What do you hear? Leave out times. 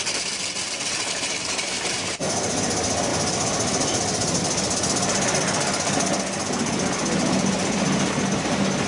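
Model trains running on layout track: a steady, fast mechanical clatter of wheels and drive.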